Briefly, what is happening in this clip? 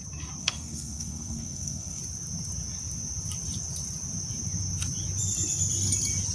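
Steady high-pitched insect trill, with scattered short bird chirps and clicks over it.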